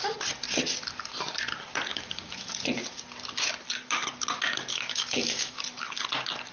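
A Border Terrier's claws scratching and scraping at a textured wall in irregular, repeated strokes.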